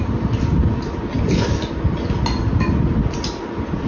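Metal spoon and chopsticks clinking lightly against bowls several times as food is scooped.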